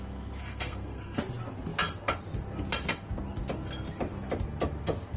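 Cleaver chopping crispy-skinned roast pork on a thick wooden chopping block: a string of sharp chops, coming faster toward the end, over a steady low hum.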